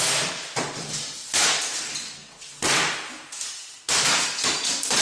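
Sledgehammer smashing painted wooden kitchen cabinets apart: about five heavy blows a second or so apart, each followed by crashing, clattering debris.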